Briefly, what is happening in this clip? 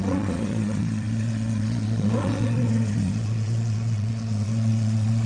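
Lamborghini Aventador SV's V12 idling steadily.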